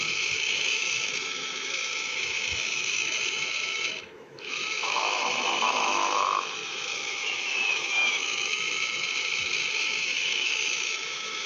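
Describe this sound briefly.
Sing & Snore Ernie toy (Tyco, 1997) playing its snoring sound through its small speaker.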